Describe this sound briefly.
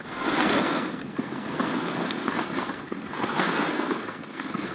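Skis scraping over hard-packed groomed snow during a run of turns.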